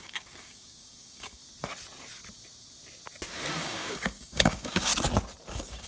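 Cardboard box and paper leaflet being handled while a delivery box is unpacked: a few faint clicks, then from about three and a half seconds in, loud rustling and scraping of card and paper close to the microphone.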